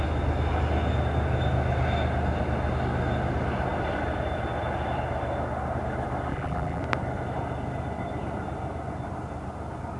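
Train running, a steady rumble with a low hum that slowly fades. A single sharp click about seven seconds in.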